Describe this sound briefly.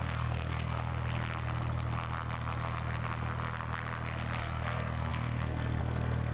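Bell 206 JetRanger helicopter hovering.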